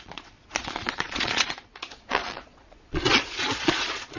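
Clear plastic parts bag crinkling as it is handled, then paper sheets rustling in a cardboard box, with irregular crackles and a soft thump about three seconds in.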